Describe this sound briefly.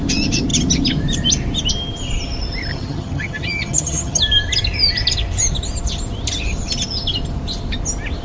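Many songbirds chirping and trilling in repeated bursts over a low rumble and a faint steady hum.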